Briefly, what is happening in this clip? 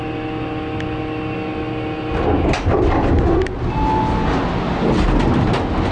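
Otis Series 1 hydraulic elevator arriving.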